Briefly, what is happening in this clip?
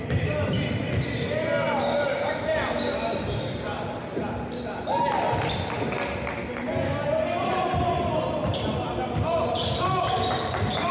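Basketball dribbled on a hardwood court during live play, with players' shouts and calls echoing around a large gym.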